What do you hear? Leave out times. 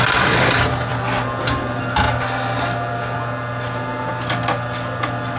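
Small clicks, taps and rattles of hands working inside a cassette deck's tape transport: a screw being driven back in and the new drive belt and capstan flywheel being turned by hand. The clicks are irregular.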